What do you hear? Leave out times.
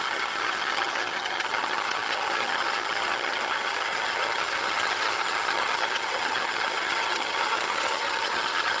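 WOLF-Garten battery-powered hand spreader running: its small electric motor and spinner disc whirr steadily as it throws lawn-fertilizer granules.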